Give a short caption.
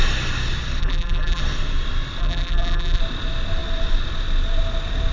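Motorcycle riding along a street, its engine under a heavy rumble of wind on the mounted camera's microphone, which rises and falls unevenly.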